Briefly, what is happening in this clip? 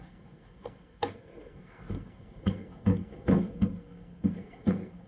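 A clear acrylic stamp block tapping again and again on a stamp ink pad while the stamp is re-inked.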